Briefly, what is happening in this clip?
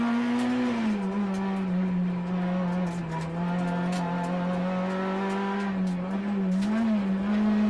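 Peugeot 106 kit rally car's four-cylinder engine heard from inside the cabin, running hard at high revs.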